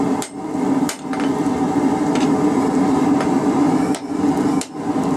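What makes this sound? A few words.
hammer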